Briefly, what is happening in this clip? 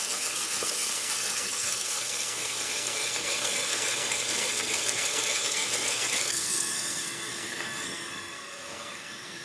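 Home coffee-roasting setup running, with a loud steady rush of air and motor as coffee beans churn in a bread-machine pan.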